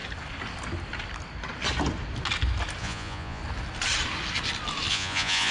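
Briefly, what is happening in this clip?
Roller hockey in play.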